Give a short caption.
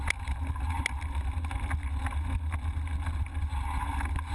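Steady rumble and wind buffeting on a handlebar-mounted camera as a mountain bike rides over a gravel and dirt track, with many small clicks and rattles from the bike jolting over stones.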